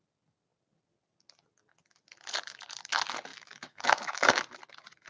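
A foil hockey card pack being torn open and crinkled in the hands. The crackling starts about halfway through and comes in two louder spells.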